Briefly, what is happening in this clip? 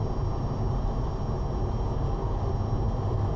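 Steady rumble and rattle inside the driver's cab of an electric locomotive running at speed along the track.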